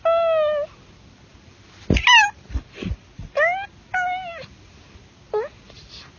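A tabby-and-white kitten meowing repeatedly, about six short high-pitched mews, some rising then falling. A single sharp knock comes just before the third mew, about one and a half seconds in.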